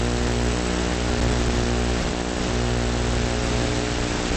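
Electric motor and propeller of a Turbo Timber UMX model plane in flight: a steady, even drone with many fixed tones over a constant hiss, picked up by the onboard FPV camera's microphone.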